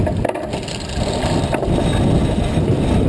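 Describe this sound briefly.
Wind buffeting the microphone and water rushing along the hull of a racing sailboat under way.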